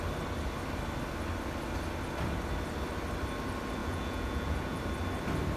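Steady low rumble and hum of machinery, with a few faint steady tones above it.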